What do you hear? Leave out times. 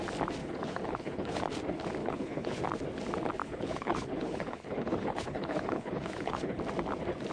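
Steady wind noise buffeting the microphone, with frequent short crunches and clicks of boots walking on thin lake ice.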